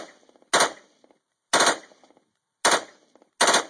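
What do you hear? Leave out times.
AR-15 rifle in 5.56/.223 fitted with a Double Zero suppressor, firing about eleven single semi-automatic shots.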